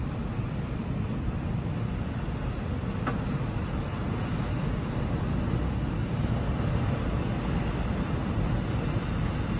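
Debris flow of water, mud and rock surging down a mountain creek in flood: a steady, loud, deep rumble.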